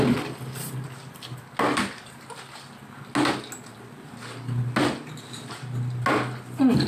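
Plastic bottle being flipped and landing on a glass tabletop: about five sharp knocks, one every second and a half or so. A voice, likely laughing, joins near the end.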